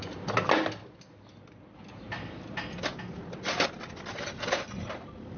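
Metal engine parts being handled: a louder knock about half a second in, then several sharp clinks and taps as bolts and an aluminium valve cover are fitted.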